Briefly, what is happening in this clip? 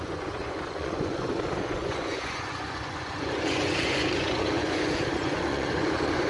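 Motor scooter running as it is ridden along a road, with a steady low rumble.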